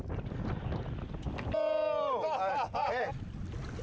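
A loud, drawn-out shout about halfway through, falling in pitch, followed by a shorter wavering cry, over a steady low rumble of wind on the microphone.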